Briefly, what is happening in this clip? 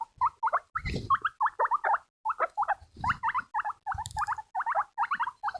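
Baby guinea pigs squeaking.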